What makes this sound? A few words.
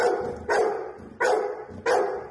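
dog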